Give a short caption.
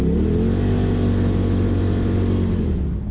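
Onboard sound of a Polaris RZR side-by-side's engine running under way on the trail, its pitch rising and falling with the throttle.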